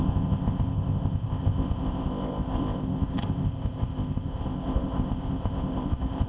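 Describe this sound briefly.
Steady low-pitched noise inside the cockpit of a Cessna Citation Sovereign business jet rolling along the runway and turning off onto a taxiway: its engines' steady hum with faint steady tones over the rumble of the rollout.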